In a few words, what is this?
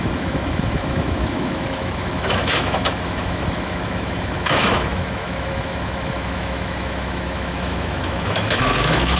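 garbage truck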